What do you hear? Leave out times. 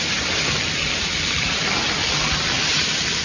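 Water spraying in a steady jet onto a wet concrete floor and the foot of a wall, a constant hiss.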